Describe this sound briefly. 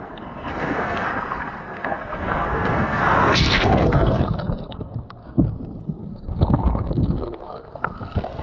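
Sea water churning and splashing close to the microphone.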